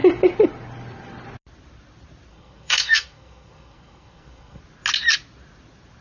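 A parrot gives a quick run of about five short calls. After a cut, a budgerigar chirps twice, each a short high chirp about two seconds apart.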